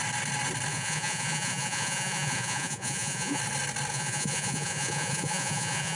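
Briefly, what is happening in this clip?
Flux-cored wire-feed welder arc crackling and sizzling steadily as a bead is laid, with a dense spatter of tiny pops.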